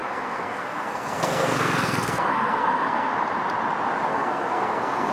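Steady road-traffic noise from passing cars. About one and a half seconds in, a brighter hiss rises over it for about a second and then cuts off sharply.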